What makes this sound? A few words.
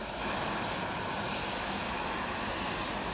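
jet engine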